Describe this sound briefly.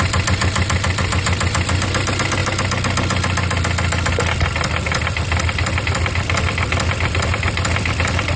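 Car engine running steadily with a rapid, even knock from inside it, the kind of noise a mechanic films to show a fault.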